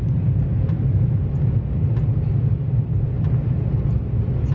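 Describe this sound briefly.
Airliner cabin noise: a steady low rumble of engines and air, with faint passenger voices in the background.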